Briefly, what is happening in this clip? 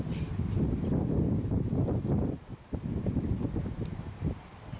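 Wind buffeting the camcorder's microphone in gusts: a low rumble that rises and falls.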